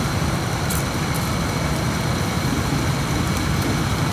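Steady low rumble of traffic, with faint crackles from pork giblets grilling over charcoal.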